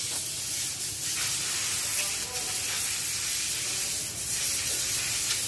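Steady, loud hiss filling the background, with a few faint clicks.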